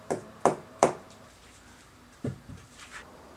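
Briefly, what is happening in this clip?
A mallet tapping bricks into place while building a forge.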